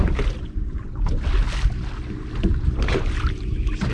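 Wind buffeting the microphone and choppy water lapping against the hull of a bass boat: a steady low rumble with a few irregular hissing surges.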